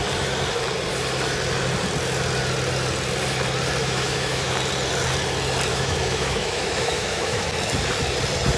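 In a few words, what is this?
engine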